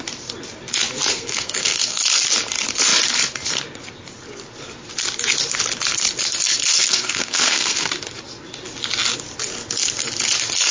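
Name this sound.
card pack wrapper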